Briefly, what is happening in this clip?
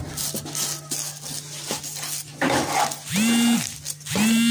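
A wooden spatula scrapes and presses thick semolina dough around a non-stick frying pan, a soft rubbing with light ticks.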